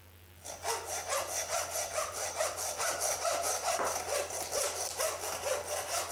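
Butcher's hand bone saw cutting through a ram's hip bone to split the legs, in quick, even back-and-forth strokes that start just under a second in.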